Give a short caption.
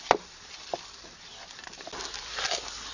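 A slab of raw pork belly sizzling loudly as it hits a hot carbon-steel wok, starting suddenly.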